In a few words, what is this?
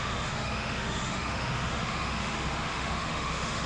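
tractor engine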